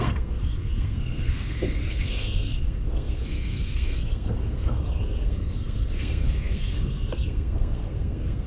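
Wind rumbling on the microphone, with soft splashes of small waves lapping against a boat hull every couple of seconds.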